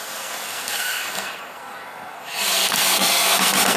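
Cordless drill driving screws into wooden boards: a short, lighter run, then a louder run about two and a half seconds in that ends in rapid clicking.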